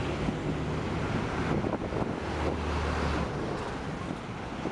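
Diesel trucks and other traffic passing along a highway: a steady engine drone mixed with tyre and road noise. A deeper engine note swells about two and a half seconds in.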